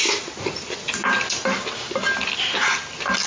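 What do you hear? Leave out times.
Wooden spoon knocking and scraping against a frying pan as fried rice is scooped up.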